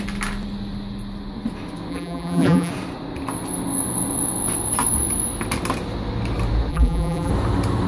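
Handling noise as headphones and a small screwdriver are worked on a wooden table: scattered clicks and taps, with one loud knock about two and a half seconds in.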